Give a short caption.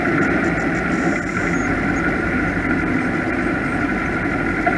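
Offshore powerboat engines idling, a steady unchanging drone with an even hum.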